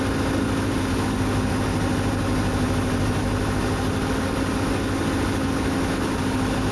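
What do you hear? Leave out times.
Cessna 152's four-cylinder Lycoming O-235 engine and propeller droning steadily, heard inside the cockpit during a landing approach. The pitch wavers slightly now and then.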